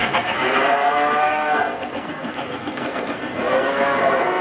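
Recorded cattle mooing, twice, from the sound system of an O-gauge model train's stock car or the layout, over the steady rolling rumble of the model freight train. The first moo comes about a second in and the second near the end, each a drawn-out call that rises and falls in pitch.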